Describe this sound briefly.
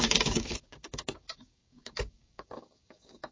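Hand woodworking on a beech plane body.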